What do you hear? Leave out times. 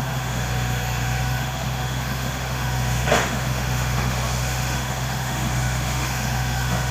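Komatsu PC78UU mini excavator's diesel engine running steadily under hydraulic load as it digs into an earth bank, with a few short knocks from the bucket and arm working the soil.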